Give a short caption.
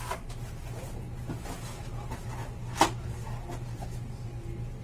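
2017 Topps Heritage baseball cards being thumbed through and flicked from one hand to the other, giving soft sliding rustles and occasional sharp snaps of card edges.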